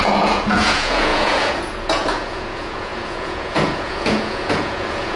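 A clear plastic tub being handled on a plywood board: several sharp knocks and clatters, with softer rustling and scraping between them as hands work inside the tub.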